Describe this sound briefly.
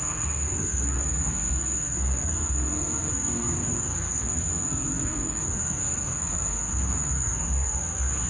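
Steady high-pitched insect trill, with a low rumble coming and going underneath.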